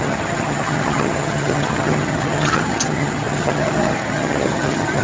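Shallow river running over rocks: a steady rush of flowing water, with a few faint clicks scattered through it.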